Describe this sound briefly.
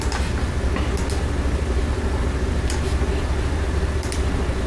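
Computer mouse clicking: scattered sharp clicks, several in quick pairs like double-clicks, over a faint low steady hum.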